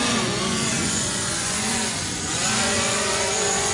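DJI Mavic Pro quadcopter's propellers whirring as it hovers low and descends, the pitch of the buzz wavering up and down and dipping briefly about halfway through.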